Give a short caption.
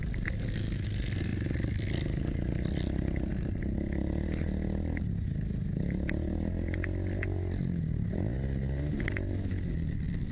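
Motocross bike engine heard from on board at race pace, revving up and falling off again and again as it works through the gears. Wind noise and scattered clicks and rattles run alongside.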